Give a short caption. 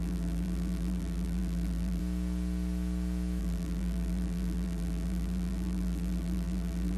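Steady electrical hum with a faint hiss and no other sound: the noise floor of a silent-film transfer.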